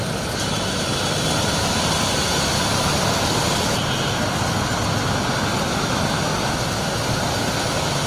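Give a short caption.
Steady road traffic, mostly motorcycles and cars going by, with one louder vehicle passing late on.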